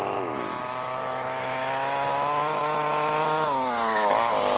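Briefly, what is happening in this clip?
Small two-stroke petrol engine of an HPI Baja SS 1/5-scale RC buggy, a tuned OBR engine being run in. It holds a fairly steady speed, dropping off and rising again several times.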